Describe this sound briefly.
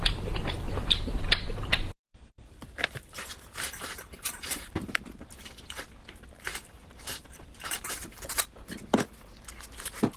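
Close-miked eating sounds.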